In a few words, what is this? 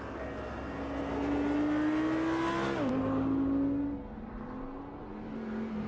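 car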